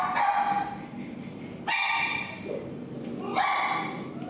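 Cat yowling in distress while held down for urinary catheterization: a long, loud, drawn-out cry already under way, then two more that break out suddenly about two and three and a half seconds in.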